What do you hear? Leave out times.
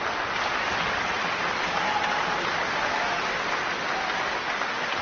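Large concert-hall audience applauding steadily as the symphony movement ends.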